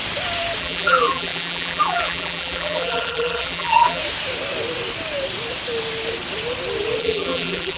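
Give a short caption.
Akita puppy whining almost nonstop in play, its whines wavering up and down in pitch, broken by a few louder, sharper yips.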